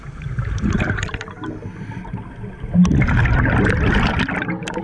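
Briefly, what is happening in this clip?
Scuba regulator breathing heard underwater.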